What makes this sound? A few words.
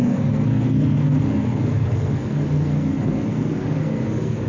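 traffic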